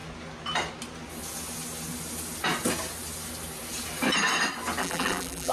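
Kitchen handling noise: a few separate knocks and clinks of utensils and dishes, with a louder spell of clatter about four seconds in, over a steady low hum.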